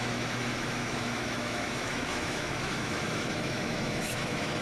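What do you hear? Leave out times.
Steady indoor room tone: a low mechanical hum under an even hiss of air noise.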